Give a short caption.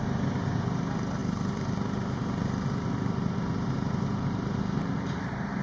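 Flight-line machinery running steadily.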